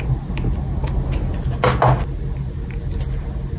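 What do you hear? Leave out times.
Metal nail-gel spatula and small nail tools clicking and tapping against a gel jar and a palette card.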